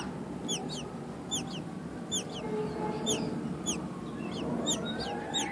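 Nestling songbirds begging in the nest: a steady run of thin, high chirps that each sweep downward, often in quick pairs, about two a second. A faint steady tone rises in about four and a half seconds in and holds.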